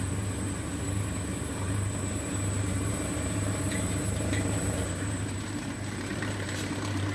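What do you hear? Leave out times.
Euro Prima S 350 herb cutting machine running steadily with a low hum.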